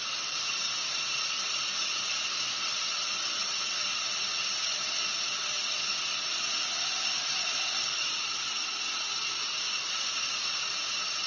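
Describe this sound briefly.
Electric drill spinning a Toro GreensMaster Flex 21 reel backward against its bedknife during backlapping: a steady drill whine together with the noise of the reel blades grinding on the bedknife through lapping compound.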